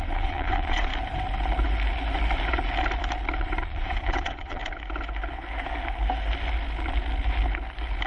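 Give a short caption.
A Kona Coiler mountain bike riding fast over a gravel trail, heard through a handlebar-mounted GoPro: a steady rush of tyre and wind noise with a low rumble and constant rattling and knocking from the bike over the rough surface.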